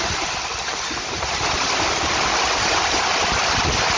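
Storm wind blowing as a steady rushing noise, with gusts buffeting the microphone in irregular low rumbles.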